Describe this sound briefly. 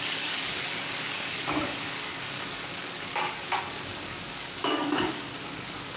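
Water poured into a hot frying pan of buttered toasted noodles sizzling and bubbling.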